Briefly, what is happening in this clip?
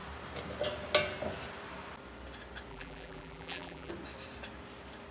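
Small clicks, taps and rubbing from hands working on a laser cutter's parts: a screwdriver at a panel, a wire connector and plastic water-tube fittings on the glass laser tube, heard as scattered sharp ticks over a faint steady hum.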